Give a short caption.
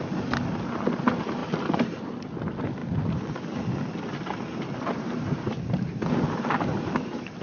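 Santa Cruz Bronson full-suspension mountain bike riding fast down a dirt forest trail. Its knobby tyres rumble over the dirt, with many sharp clicks and knocks as the bike rattles over roots and bumps.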